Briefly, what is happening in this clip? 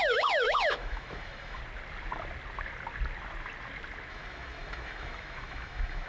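Underwater hockey referee's underwater siren warbling rapidly up and down, the signal that stops play.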